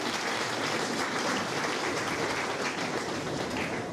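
Audience applauding, a dense steady clapping that eases off near the end.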